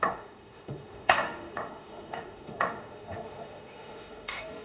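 Glass baking dish knocking and clinking as pound cake slices are laid and pressed into it by hand: a string of separate sharp knocks, a few with a short ring, the loudest about a second in.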